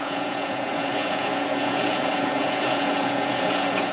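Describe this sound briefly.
Struers Tegramin-25 metallographic grinding-polishing machine running: the rotating specimen holder presses samples onto a spinning, water-fed SiC grinding paper (#2400 step), a steady grinding hiss.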